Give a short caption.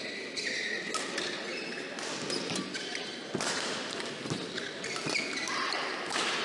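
Badminton rally: rackets striking the shuttlecock, with players' quick footfalls and shoe squeaks on the court mat.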